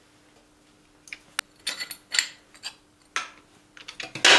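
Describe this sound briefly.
Metal shop sounds at a power hammer's tooling. There are scattered metal clicks and knocks.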